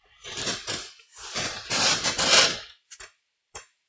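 Handling noises at a BGA rework station while a processor chip is set on a laptop motherboard: two stretches of rubbing and scraping, then a few small, short clicks near the end.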